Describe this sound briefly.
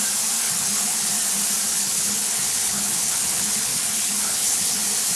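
Airless spray gun from a Graco Ultra Max II 695 electric piston-pump sprayer spraying paint in a steady high-pressure hiss, with a low regular pulsing underneath from the pump.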